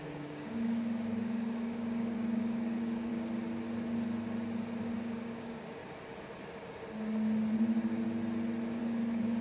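Soundtrack of a projected film, heard through room speakers: low held notes that shift pitch every few seconds, dipping briefly around the middle, over a steady hiss.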